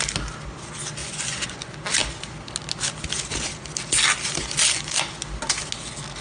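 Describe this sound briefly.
Cardboard-and-plastic blister packaging being torn open and crinkled by hand to free trading-card booster packs: a long run of irregular sharp rips and crackles.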